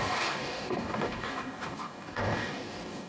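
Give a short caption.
Kraft-paper envelopes and cardstock pages rustling and sliding as they are handled and pressed flat on a cutting mat, with a few soft irregular taps and brushes.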